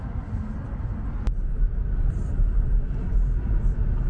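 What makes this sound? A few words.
car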